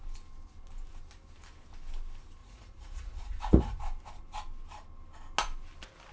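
30-pound fishing line sawing back and forth through the adhesive mounting pad under a Strymon effects pedal, a rubbing, rasping sound with scattered small clicks. A dull thump about three and a half seconds in and a sharp click about five and a half seconds in.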